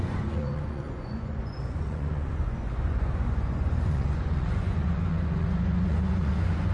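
Steady road traffic noise with a low engine rumble.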